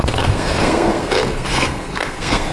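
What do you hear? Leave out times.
Scissors cutting through a sheet of scrap paper along a fold, a run of uneven, short snips.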